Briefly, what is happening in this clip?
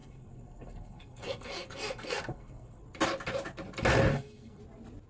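Handling noises on a wooden bed panel.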